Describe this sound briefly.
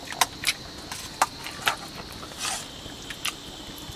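Irregular sharp clicks of a spoon against a dish while eating, over a faint steady high-pitched hum.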